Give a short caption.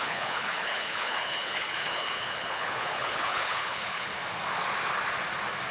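Pratt & Whitney JT8D turbofans of Boeing 727 and 737 airliners running while the aircraft move on the ground. The jet noise is loud and steady, with a high, steady whine over it.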